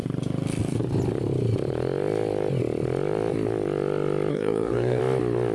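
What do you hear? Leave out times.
A 110 cc pit bike's engine running under way.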